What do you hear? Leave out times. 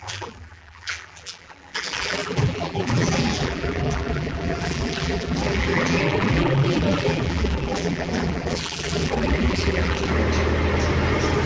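Mercedes-Benz Conecto O345 G articulated city bus heard from inside its passenger cabin. After a few clicks.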